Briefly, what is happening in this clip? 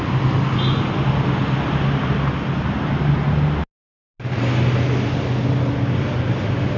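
Steady road traffic noise: cars and other vehicles passing with their engines running, with a low engine hum throughout.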